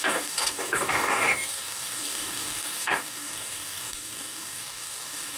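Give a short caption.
Diced onions frying in ghee in a pan, a steady sizzle, as ground spices are tipped in from small glass bowls.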